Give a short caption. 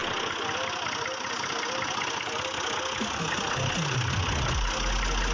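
A Massey Ferguson tractor's diesel engine running as the tractor drives along a dirt track.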